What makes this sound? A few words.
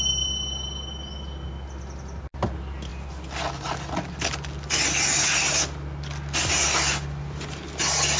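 foil sheet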